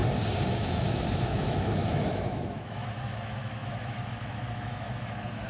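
Hot-air balloon's propane burner firing in one loud blast that starts suddenly and cuts off after about two and a half seconds, over a steady low hum.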